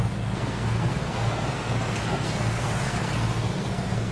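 A boat's engine running steadily with a low drone, under a hiss of wind and sea.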